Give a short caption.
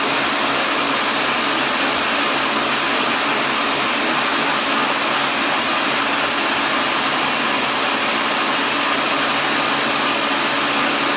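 A few clicks and knocks.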